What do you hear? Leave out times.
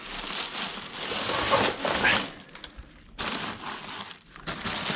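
Plastic bags rustling and crinkling as they are handled and pulled through, rising and falling in bouts.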